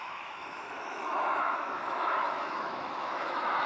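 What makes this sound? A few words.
jet engine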